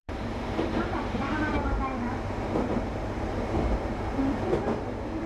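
Cabin of a Tosa Kuroshio Railway TKT-8000 diesel railcar under way: a steady low rumble of the engine and the wheels on the rails, with a drone that shifts in pitch.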